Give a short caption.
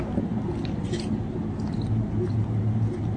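Scattered light knocks and clinks of steel milk pails and a measuring jug as milk is measured out by hand, over a steady low hum.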